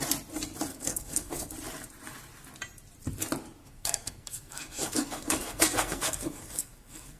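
Chef's knife sawing through a moray eel's neck on a plastic cutting board: irregular scraping strokes with sharp clicks of steel blade against the board and a second knife.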